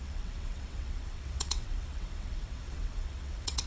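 Two quick double clicks about two seconds apart, the second near the end, over a faint low hum of room tone.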